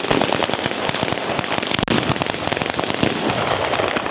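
Ground-level firecracker battery (batteria alla bolognese) firing: a rapid, dense string of sharp cracks that thins out after about three and a half seconds as it burns down.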